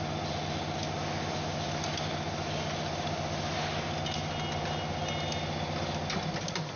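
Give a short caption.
Automatic inspection line for aerosol cans running: a steady motor hum with many small clicks as the cans knock against each other along the conveyor and in the rotary star wheel.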